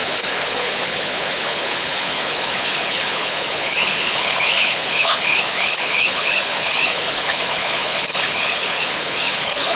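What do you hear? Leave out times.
Steady buzzing of insects, with many short high chirps and ticks scattered through it.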